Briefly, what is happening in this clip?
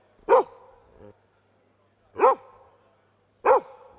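Short dog barks, one or two at a time, about a dozen spread through the stretch, standing in for the costumed dog character's speech.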